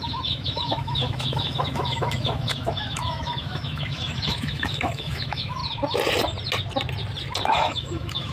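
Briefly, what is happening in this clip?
Outdoor ambience of chickens clucking now and then over a steady high-pitched hiss, with scattered short smacks and clicks from a man eating with his fingers.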